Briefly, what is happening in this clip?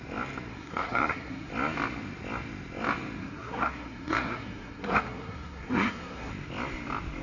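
Several 250-class motocross bikes sitting at the starting gate, their engines running together and revved again and again in short blips while waiting for the gate to drop.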